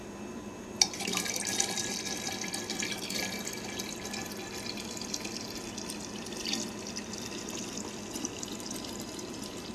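Water poured in a thin stream from a cup into the narrow glass neck of a carboy of wine, topping it off to push out the air. The pouring starts about half a second in and stops shortly before the end.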